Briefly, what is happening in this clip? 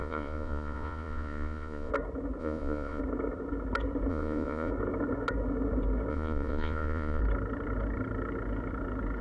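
Bicycle rolling along a paved path, heard from a camera mounted on the bike: a steady tyre hum over a low wind rumble.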